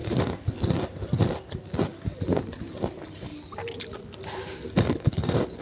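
Close-miked chewing of crisp kerupuk crackers: irregular crunches and crackles as the cracker is bitten and chewed, a little louder about five seconds in.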